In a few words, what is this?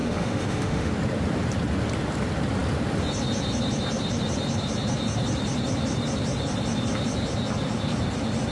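water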